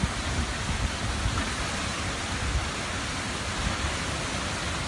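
Hurricane-force wind and heavy driving rain: a steady rushing hiss, with wind buffeting the microphone in low rumbles that are strongest at the start and then ease.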